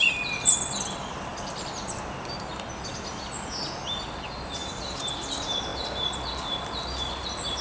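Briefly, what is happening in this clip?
Birds calling in the background.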